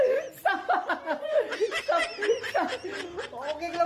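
Laughter and chuckling, with some talk mixed in.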